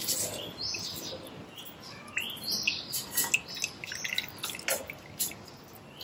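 Water dripping and trickling off a bundle of bamboo-leaf-wrapped rice dumplings as it is lifted out of the soaking water in a pressure cooker's inner pot: a string of short, high plinks.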